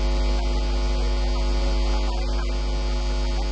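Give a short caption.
Steady electrical mains hum and buzz on the recording: a strong low hum with a stack of steady higher tones above it, unchanging throughout, and no voice.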